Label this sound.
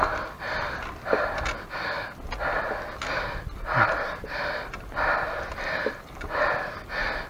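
breathing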